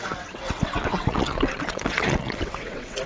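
Water splashing and sloshing, with brief snatches of a voice.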